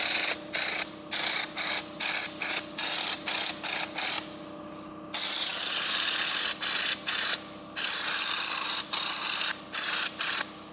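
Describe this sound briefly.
Compressed-air spray gun applying a textured coating, hissing in many short bursts as the trigger is pulled and let go, with a few longer pauses.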